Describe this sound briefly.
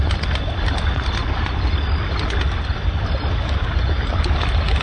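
Large wood bonfire crackling, with scattered sharp pops and snaps over a steady low rumble.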